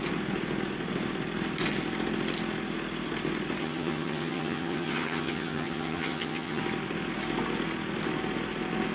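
A machine engine running steadily at one speed without revving, with scattered short sharp knocks and cracks over it.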